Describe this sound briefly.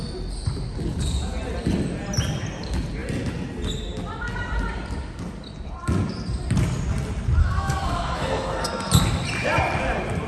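Indoor volleyball between rallies: players' voices echo around a large gym hall, with a volleyball bouncing on the wooden floor and short high squeaks of shoes on the court.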